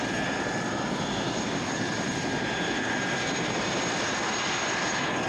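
Grob 109B motor glider's propeller engine running steadily at low taxiing power.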